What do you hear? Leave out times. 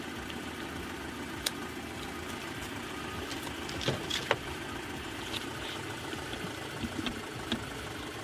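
A car engine idling steadily, with a few sharp knocks.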